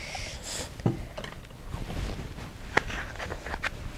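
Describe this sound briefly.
Light clicks and taps of small plastic items being handled: red plastic measuring spoons and a food-colouring bottle with its cap.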